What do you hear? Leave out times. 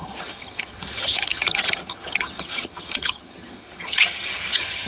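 Handling noise from a fishing rod and baitcasting reel being lifted and handled close to the microphone: scattered clicks, knocks and rustles.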